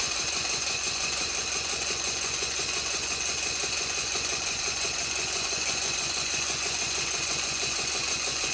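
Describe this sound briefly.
Stuart Twin Victoria twin-cylinder horizontal model steam engine running.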